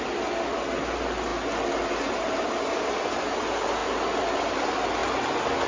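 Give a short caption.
Several Lionel O gauge toy trains running at once on tinplate three-rail track: a steady whir of electric motors and wheels on the rails.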